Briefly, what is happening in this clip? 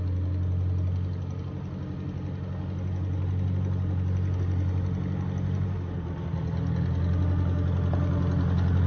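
1955 Ford 600 tractor's 33 hp four-cylinder gasoline engine running steadily at low speed as the tractor drives.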